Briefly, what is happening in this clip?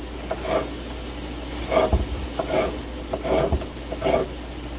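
Chef's knife slicing green bell peppers into strips on a wooden cutting board: a series of short knocks of the blade against the board.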